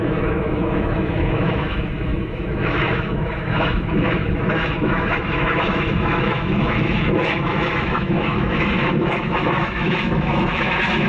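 Armadillo Aerospace Mod rocket's liquid-oxygen and alcohol engine firing steadily in flight: a continuous rushing noise with a steady hum under it, crackling more often from about two and a half seconds in.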